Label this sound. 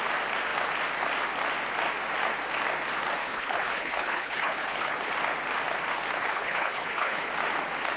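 applause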